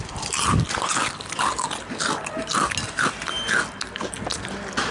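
Potato chips crunched and chewed right against a small clip-on microphone held at the mouth: a quick string of sharp, crisp bites, thinning out after about four seconds.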